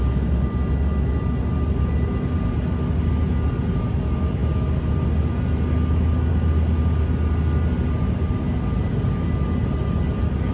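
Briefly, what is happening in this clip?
Cabin noise inside a Bombardier CRJ-900 descending on approach: a steady, loud low rumble from the jet's tail-mounted General Electric CF34 turbofans and the airflow, with a thin steady whine above it.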